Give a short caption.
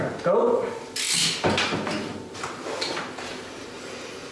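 Wallpaper being handled and smoothed by hand onto a wall: paper rustling and rubbing.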